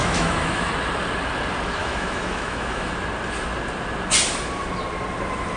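Steady city street traffic rumble, with one brief sharp hiss about four seconds in.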